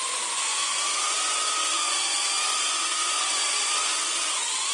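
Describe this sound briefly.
Small quadcopter drone hovering, its four electric motors and propellers giving a steady whine over a high hiss. The pitch keeps wavering up and down as the rotors speed up and slow down, the flight controller constantly adjusting thrust to hold height and yaw.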